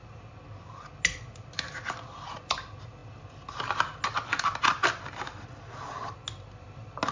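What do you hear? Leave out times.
A metal utensil scraping yogurt out of a plastic yogurt pot into a glass bowl. It comes in several spells of scratchy scraping and clicking, with short quiet gaps between them.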